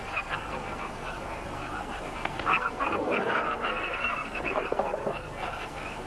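A nesting colony of southern carmine bee-eaters calling: many short, overlapping calls, busiest and loudest from about two to five seconds in.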